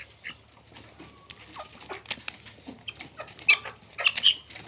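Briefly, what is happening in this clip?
Chickens clucking on and off.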